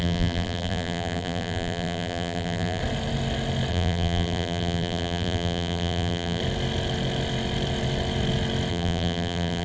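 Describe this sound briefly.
Homemade RC model tractor running, its motor and gearing driving the PTO rotavator, whose rotor spins.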